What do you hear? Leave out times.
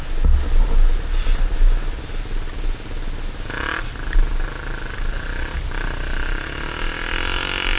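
Dirt bike engine running, under a low rumble of wind on the microphone.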